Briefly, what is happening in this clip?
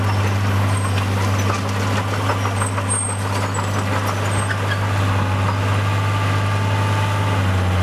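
Caterpillar crawler bulldozer's diesel engine running under load while pushing earth and rock. The engine note shifts in pitch several times as the machine works.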